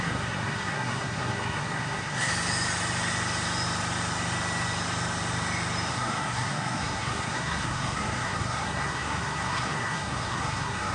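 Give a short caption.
High-pressure air compressor running steadily under load as it fills the cascade cylinders, which are at about 4,100 PSI and building toward its 4,500 PSI cut-off.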